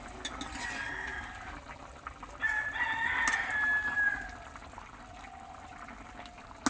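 A rooster crowing: one long crow about two and a half seconds in that lasts nearly two seconds, after a fainter call a second or so earlier. A single sharp click near the end.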